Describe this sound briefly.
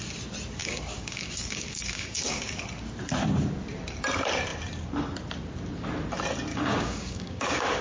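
Spray-paint work: short hisses of aerosol spray paint among clinks and knocks of the cans and tools.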